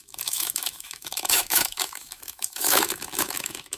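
A foil wrapper on a 2019 Topps Update Series baseball card pack being torn open by hand. A dense run of crinkling and tearing that is loudest about halfway through and again about three seconds in, then stops.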